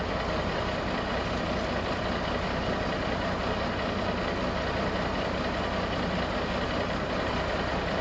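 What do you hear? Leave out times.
Diesel engine of a 1990 Freightliner dump truck running steadily while the raised dump bed is lowered.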